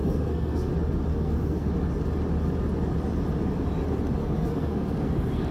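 Steady cabin noise of an Airbus A320-233 in flight, heard from a window seat: a constant low drone from its IAE V2500 turbofan engines and the airflow over the fuselage.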